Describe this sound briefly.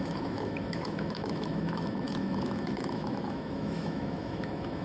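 A silicone spatula scraping and clicking against a glass mixing bowl as a thick cream mixture is poured out into a glass baking dish, with two sharp knocks of the bowl or spatula late on.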